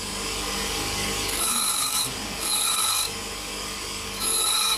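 Bench grinder running steadily while a small copper battery terminal is pressed against its abrasive wheel in short grinding passes of under a second each: three full passes and a fourth beginning at the very end.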